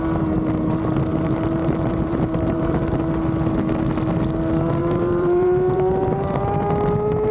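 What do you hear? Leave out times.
Yamaha R6 inline-four sport-bike engine at high revs, heard from on board the bike under race pace: held at a steady pitch through a corner.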